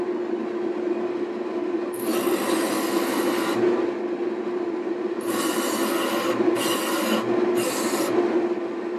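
Lathe-mounted sanding disc spinning with a steady hum while a black walnut block is pressed against it, giving a rasping hiss of sanding four times: a longer pass about two seconds in, then three short ones in the last four seconds.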